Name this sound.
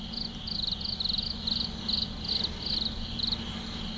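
cricket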